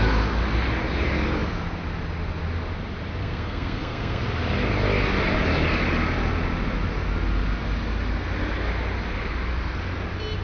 Beitou, Taipei - Night traffic
Night traffic, Sony PCM D50 + Soundman OKM II